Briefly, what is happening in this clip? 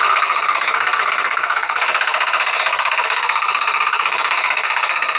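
Walk-behind mini tiller's small engine running under load as it tills the soil, with a rapid, even pulse.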